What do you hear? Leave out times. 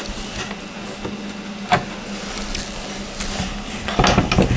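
Doll crib parts knocking and scraping together as the bottom rail is worked onto the door pegs.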